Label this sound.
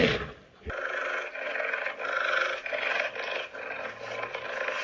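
hippopotamus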